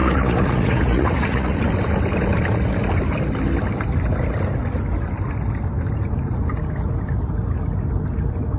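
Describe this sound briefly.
Water rushing and trickling along a kayak hull as it is pushed by an electric trolling motor, with a faint steady low hum.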